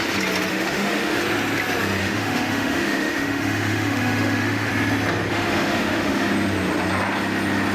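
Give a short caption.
Caterpillar 345B L excavator's diesel engine running steadily under load as the bucket digs through demolition debris, with crunching and clattering of broken concrete and wood.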